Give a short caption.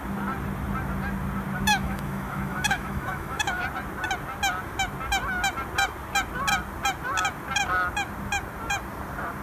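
Water birds calling on the lake.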